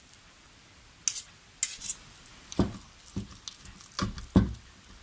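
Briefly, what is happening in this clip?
Kitchen knife and fork cutting and pulling apart boiled meat on a wooden cutting board: irregular soft knocks and scrapes.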